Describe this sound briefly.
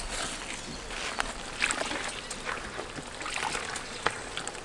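A gloved hand mixing wet chocolate cake batter and milk in a large bowl.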